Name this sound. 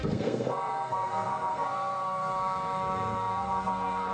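air horn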